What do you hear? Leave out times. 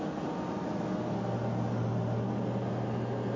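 Portable car crusher's engine running revved up, driving the hydraulic pump while the control handles are worked to raise the cylinders.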